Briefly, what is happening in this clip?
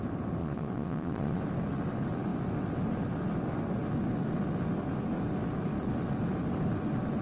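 Wind rushing loudly over the microphone of a motorcycle riding at highway speed, with the motorcycle's engine running steadily underneath.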